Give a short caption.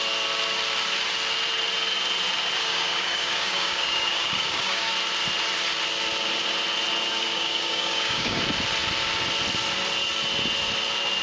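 Electric RC helicopter, a stretched T-Rex 500 in a 600-size AS350 scale fuselage, hovering: a steady high whine from the motor and drivetrain over the rush of the rotor blades, holding one pitch throughout.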